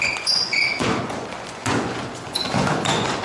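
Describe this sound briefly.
A basketball bouncing on an indoor court.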